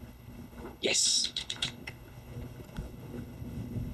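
A quick flurry of clicks at a computer about a second in, lasting under a second, as a video on screen is skipped ahead; otherwise faint room tone.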